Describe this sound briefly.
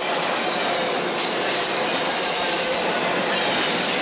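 Norfolk Southern double-stack intermodal freight train's well cars rolling past: a loud, steady noise of steel wheels running on the rails.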